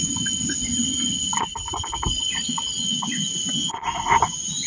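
Steady, high-pitched drone of tropical jungle insects, with short chirps scattered through it.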